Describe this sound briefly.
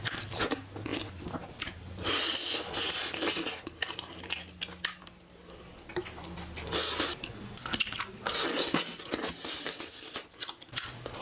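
Close-up eating sounds: a man chewing mouthfuls of pounded dough and soup that he eats with his fingers, in irregular wet, smacking bursts.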